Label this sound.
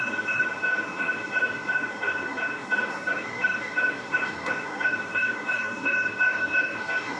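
crossing bell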